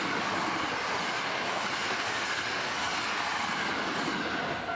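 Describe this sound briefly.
Hankyu Series 9300 electric train running past a Japanese level crossing while the crossing bell rings.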